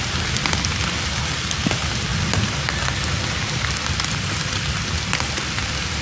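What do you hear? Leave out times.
Scattered drops tapping on an umbrella: irregular sharp ticks, about a dozen spread unevenly, over faint low background noise.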